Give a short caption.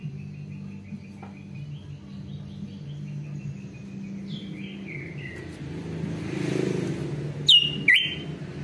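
Male greater green leafbird (cucak ijo) giving short, loud bursts of sharp chirps and whistled calls.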